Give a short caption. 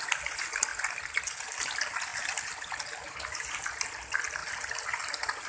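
Catfish in a densely stocked pond splashing and thrashing at the surface as pellet feed is scattered over them: a steady, dense patter of many small splashes, the sound of a feeding frenzy.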